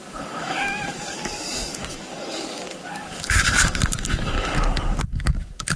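A hooked barbel splashing and thrashing at the surface in the shallow margin beside the landing net, a run of splashes with sharp knocks from about halfway in that stops suddenly near the end. Before it, about half a second in, a short mewing call.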